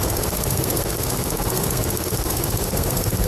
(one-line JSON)
{"title": "Robertstown, Co. Meath, Ireland - AMT - delicate insects and wind", "date": "2014-07-25 15:00:00", "description": "hot afternoon, windy, in tree alley in between fields, insect + birds + swallows + distant dogs + wind. equip.: SD722 + Rode NT4.", "latitude": "53.82", "longitude": "-6.82", "altitude": "107", "timezone": "Europe/Dublin"}